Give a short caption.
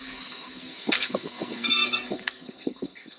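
Hand tools clicking and clinking on the Royal Enfield engine's primary-side metal parts.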